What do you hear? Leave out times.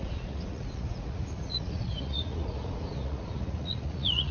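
Small songbirds chirping and calling, many short high calls scattered throughout over a faint steady outdoor background.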